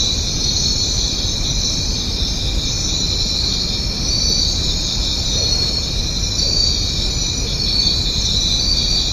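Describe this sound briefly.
Steady chorus of night insects such as crickets trilling.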